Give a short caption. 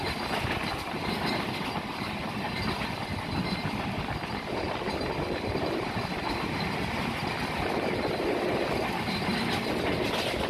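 Moving passenger train heard close beside the coach from an open window: a steady running rumble, with the wheels clacking over rail joints.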